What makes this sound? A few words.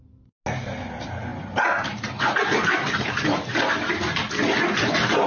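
dog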